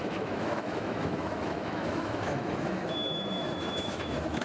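Automatic two-line perforating machine for coreless bags on roll, running with a steady mechanical noise. A thin, steady high tone joins it about three seconds in.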